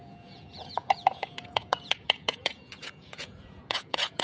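A metal fork tapping and scraping on crisp, fried katori chaat pastry baskets: a quick run of sharp, dry clicks that shows how brittle and crunchy the shells are.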